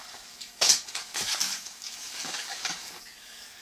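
Rustling and light handling noises as a nylon backpack is moved about, with one louder rustle about a second in.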